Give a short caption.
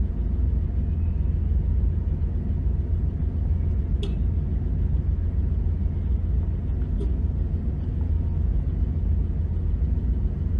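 A car engine idling steadily, a low rumble heard from inside the vehicle's cabin, with a few faint ticks.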